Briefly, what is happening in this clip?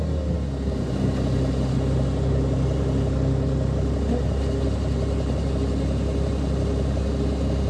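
Crane's diesel engine running, heard from inside its cab, its engine note shifting in pitch a few times while it lifts a steel road roller.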